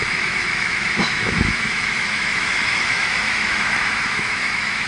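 Mobile crane's diesel engine running steadily as it hoists a heavy load, a low hum under a high hiss, with two short low thumps a little over a second in.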